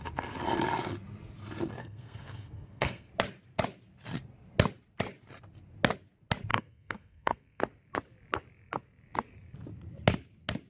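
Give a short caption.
Scraping and rubbing of sand under a concrete paver as it is levelled and shifted by hand.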